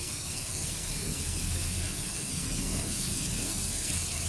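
Chopped onions frying in hot oil in a nonstick wok, a steady sizzling hiss, with a wooden spatula stirring them.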